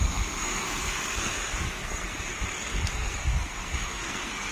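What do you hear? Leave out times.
Wind buffeting the microphone in low irregular gusts, over the steady wash of small waves breaking on a sandy shore.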